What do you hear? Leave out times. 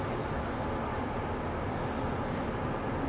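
Kintetsu 2410-series electric train running, heard from motor car Mo 2430.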